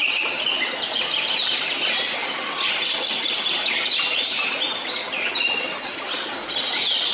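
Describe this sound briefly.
Many birds chirping and singing at once, dense overlapping calls and trills throughout, over a steady rush of flowing water.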